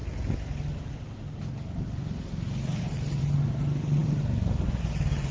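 Motorcycle engine running as it rides past close by, a steady low hum that grows louder about halfway through and begins to fade near the end, over general street traffic.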